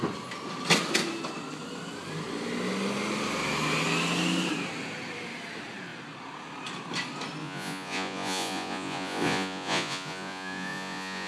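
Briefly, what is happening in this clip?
Automated side-loader garbage truck dumping a recycling cart.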